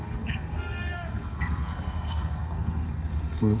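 A man's voice calling out to his dogs in the distance: one drawn-out, level call about a second in. A low steady rumble runs underneath.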